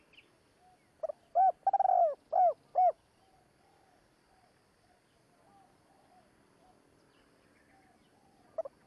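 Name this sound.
dove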